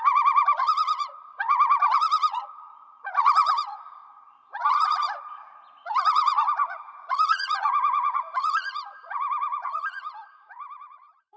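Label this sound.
animal call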